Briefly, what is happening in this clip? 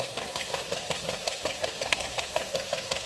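Small Lister stationary engine running steadily with a rapid, even beat and a steady hum, belt-driving a milking-machine vacuum pump.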